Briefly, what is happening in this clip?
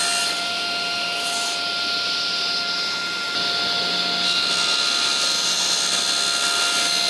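Table saw running and cutting a small piece of wood held in a jig.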